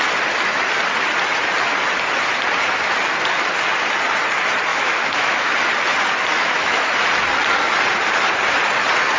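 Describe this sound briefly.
Theatre audience applauding in a dense, steady ovation.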